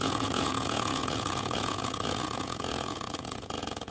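A caster wheel on a metal bracket, spun by hand as a prize wheel, whirring steadily on its axle, then breaking into separate ticks near the end as it slows down.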